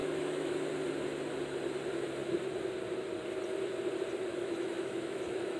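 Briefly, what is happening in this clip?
Steady road noise of a car at highway speed, heard inside the cabin: an even hum of engine and tyres.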